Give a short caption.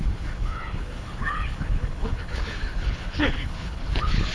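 Kickboxing sparring: scattered thuds and scuffs of strikes and footwork on grass, over a low steady outdoor rumble.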